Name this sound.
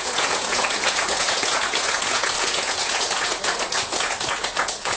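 applause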